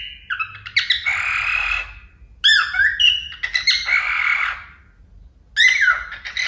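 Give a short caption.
Male cockatiel singing.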